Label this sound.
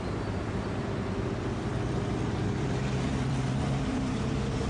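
road traffic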